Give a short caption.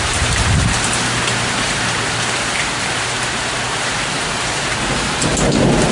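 Steady rain falling in a thunderstorm.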